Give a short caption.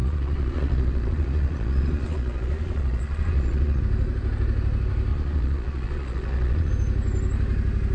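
Adventure motorcycle's engine running at low revs.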